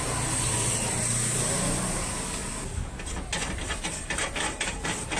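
A rushing noise that swells about a second in and fades, then a run of light, irregular clicks, two or three a second, as a threaded levelling bolt is turned by hand through a steel square-tube leg.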